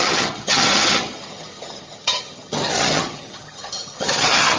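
Handheld pneumatic fastening tool driving bolts in four short bursts of about half a second each, with a sharp click in between.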